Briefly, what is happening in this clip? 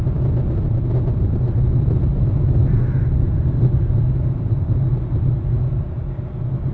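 Steady low rumble of wind buffeting the outdoor nest-cam microphone, easing briefly a few times.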